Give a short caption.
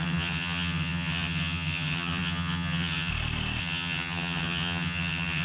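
Handheld orbital sander running steadily against a fiberglass boat hull: a low motor hum under a steady high whine and the hiss of the pad on the surface.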